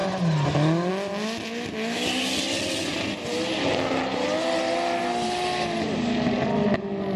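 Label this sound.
drift car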